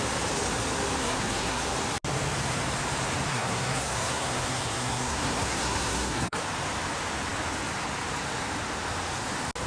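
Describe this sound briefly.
Traffic on a wet freeway: a steady hiss of tyres on rain-soaked pavement and rain.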